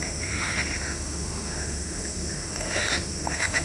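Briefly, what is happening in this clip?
Person slurping instant cup noodles and soup off a spoon and chewing, in a few short bursts.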